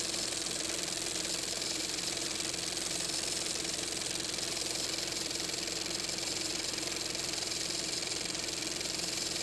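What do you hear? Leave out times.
Television static.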